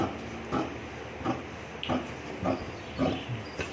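Large tailor's shears cutting through fabric along a marked pattern line, a faint snip roughly every half second as the blades close.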